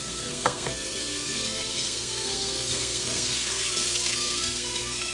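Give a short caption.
Flour-dredged salmon pieces sizzling steadily in hot oil in a skillet.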